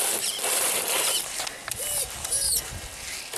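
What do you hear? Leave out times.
Traxxas TRX-4 RC crawler's electric motor and geared drivetrain whining in low gear on a 3S LiPo battery, in long bursts of throttle with brief stops, its tyres churning through soft, slushy snow.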